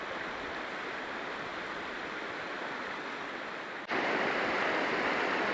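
Shallow mountain river flowing over rocks, a steady rush of water that gets louder about three and a half seconds in.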